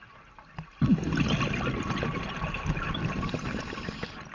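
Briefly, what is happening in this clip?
A scuba diver breathing through the regulator underwater.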